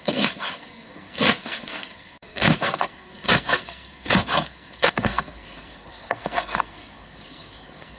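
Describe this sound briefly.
Kitchen knife chopping fresh green herbs on a wooden cutting board.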